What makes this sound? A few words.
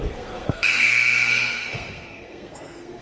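buzzer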